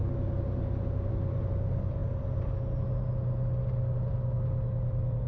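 Peterbilt semi truck's diesel engine running steadily while cruising, heard from inside the cab as a steady low drone with a faint high whine that slowly falls in pitch.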